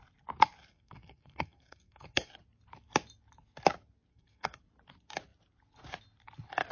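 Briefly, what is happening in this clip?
A puppy gnawing a chew stick.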